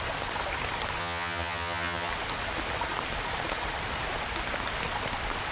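Steady rain falling, with scattered light ticks of drops landing.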